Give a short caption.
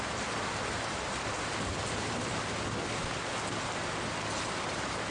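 Steady rain falling, a dense, even patter with a sharper drop tick now and then.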